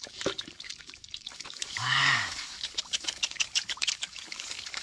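Muddy shallow water sloshing and splashing, with quick irregular clicks and drips, as hands grope for fish in the mud. A short shouted exclamation comes about two seconds in.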